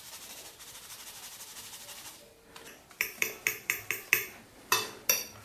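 A spoon clicking and scraping against a glass plate as egg, sugar and corn flour are stirred together: about nine quick strikes starting a little past halfway, with a short pause among them.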